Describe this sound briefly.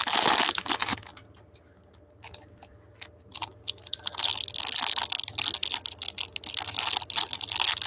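Foil wrapper of a Prizm trading-card pack crinkling and tearing as gloved hands rip it open and handle it. It comes in two spells of rapid crackling.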